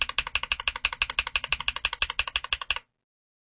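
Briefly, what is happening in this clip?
Fast typing on a mechanical keyboard fitted with Flaming Skull Ice Blue tactile switches.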